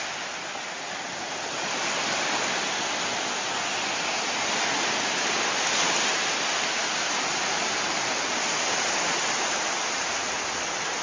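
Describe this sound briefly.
Ocean surf breaking on a sandy, rocky beach.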